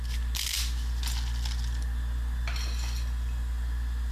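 Dry spaghetti snapped by hand: a sharp double crack about half a second in, then a few lighter snaps. A short rustle follows near the middle.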